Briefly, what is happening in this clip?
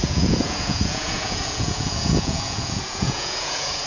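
MikroKopter quadrocopter's four brushless electric motors and propellers whining in flight, the pitch rising and falling over and over as the motors speed up and slow down to steer and hold it in the air. Short low rumbles come and go underneath.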